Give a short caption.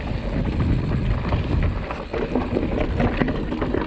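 Mountain bike descending a loose, gravelly dirt trail: tyres crunching over fine gravel while the bike clatters and rattles irregularly over bumps, over a constant low rumble.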